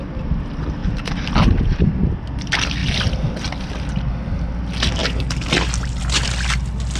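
Boots squelching and sloshing through wet, sticky mud, in irregular steps over a steady low rumble.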